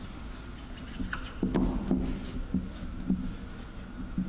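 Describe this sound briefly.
Marker pen writing on a whiteboard: a run of short, irregular rubbing strokes against the board, with a faint steady high hum behind.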